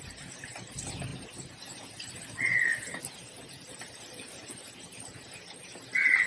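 A bird calling twice, two short calls about three and a half seconds apart, over faint room tone.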